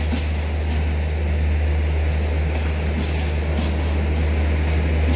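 Low, steady rumble of a train at a station, slowly growing louder, with a few faint scattered clicks.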